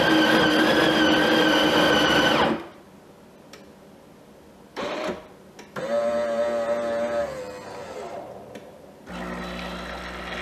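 Tchibo bean-to-cup coffee machine working through a brew cycle: the built-in grinder runs loudly and steadily for about three seconds and stops. After a pause, the machine's motor and pump run in two shorter whirring and humming spells.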